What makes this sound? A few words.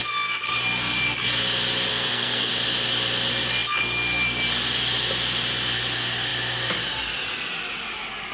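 table saw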